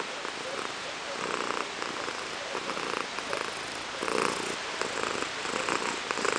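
Domestic cat purring faintly and steadily, the purr swelling and easing in a repeated rhythm about once a second.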